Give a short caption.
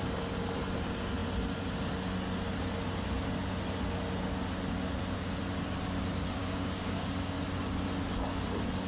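Cessna 208B Grand Caravan's single turboprop engine and propeller heard inside the cabin: a steady drone with several constant low tones and a faint high whine.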